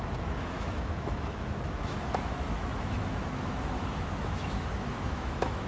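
Tennis racket strings striking the ball in a rally: two sharp pops about three seconds apart, the second the louder. A steady low rumble runs underneath.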